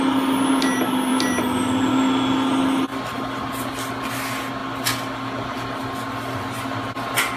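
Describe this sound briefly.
Duxtop induction cooktop running with a steady electrical hum and cooling-fan noise under a stainless steel pan.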